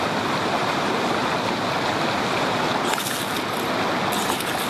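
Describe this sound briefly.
Steady rush of a forest stream throughout.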